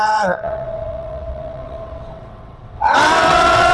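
Unaccompanied male voice chanting an Arabic devotional poem. A held sung note ends about half a second in. A faint steady tone lingers through a pause of about two and a half seconds, then the voice comes back loudly on a long held note.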